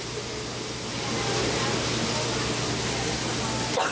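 Food sizzling on a flat-top griddle: a steady hiss that grows a little louder about a second in, over a steady low hum.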